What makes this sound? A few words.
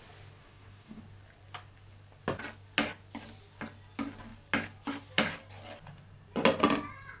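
frying food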